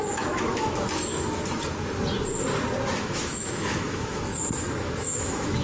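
Female white-bellied seedeater (chorão) calling over and over with short, high, thin chirps, roughly one a second: the 'xaxando' call that keepers take as the sign of a hen in breeding condition ('fogo crônico'). A few light clicks in the first second and one soft thump about three-quarters through.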